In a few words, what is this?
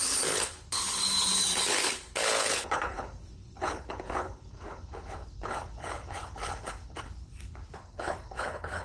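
drill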